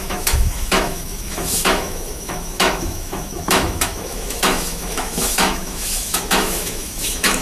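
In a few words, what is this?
microwave oven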